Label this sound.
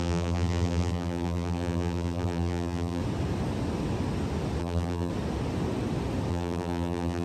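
rain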